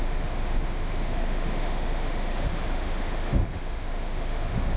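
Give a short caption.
Storm surf breaking against a seawall, a steady rush of crashing waves with wind buffeting the microphone.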